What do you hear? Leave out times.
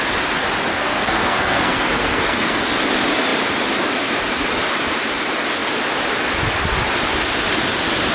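Ocean surf breaking and washing over rocky ledges.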